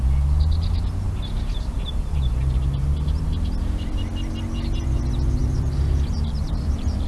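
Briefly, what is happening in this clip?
Outdoor ambience: small birds chirping in short repeated bursts over a low wind rumble on the microphone.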